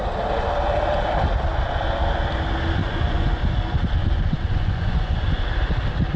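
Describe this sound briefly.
Wind buffeting the microphone as a NAMI Klima Max electric scooter accelerates to top speed.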